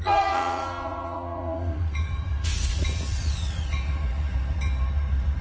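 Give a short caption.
Two diesel helper locomotives running light past, their engines giving a steady low rumble.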